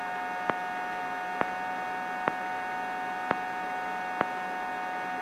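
Steady electrical hum in the helicopter's intercom audio between radio calls, with a faint tick about once a second.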